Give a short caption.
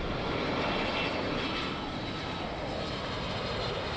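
Boeing 767-300ER's twin turbofan engines as the jet flies past on final approach and lands: a steady jet roar with a thin high fan whine.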